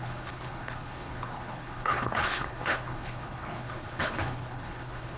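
A few light clicks and knocks of a plastic spoon against a plastic bowl as salt is added, the loudest cluster about one and a half seconds in and single ones about two and a half and three and a half seconds in, over a faint steady low hum.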